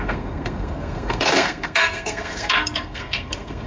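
Steel combination wrench clinking against the 17 mm oil drain plug bolt and engine case of a 2018 Honda Grom as the bolt is worked loose: a series of sharp metallic clinks, the loudest about one and a half seconds in.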